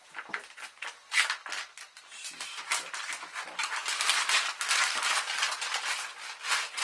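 Plastic flameless ration heater bag and foil food pouch crinkling and rustling as they are handled, a food pouch being slid into the heater bag, with irregular crackles.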